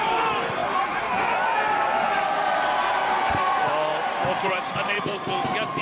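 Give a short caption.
Stadium crowd of rugby fans cheering and chanting, many voices at once.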